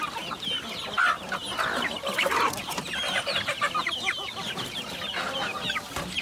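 Half-grown native chickens clucking with many short calls while they feed, with scattered sharp clicks of beaks pecking at the feed in a clay bowl.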